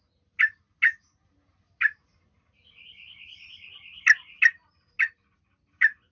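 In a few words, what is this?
bulbul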